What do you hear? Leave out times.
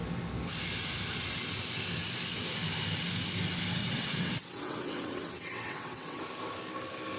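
Woodworking moulder and multi-spindle drilling machine running: a steady motor hum.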